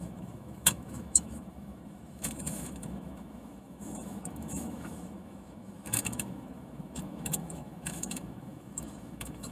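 A person chewing a big bite of burger, with scattered soft clicks and crinkles from the mouth and from handling the burger, over a low hum.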